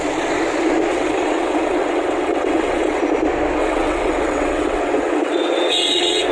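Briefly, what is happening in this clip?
City road traffic heard from a moving bus: steady engine and road noise, with several short vehicle horn honks.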